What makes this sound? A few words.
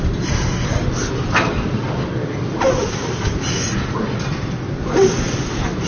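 breathing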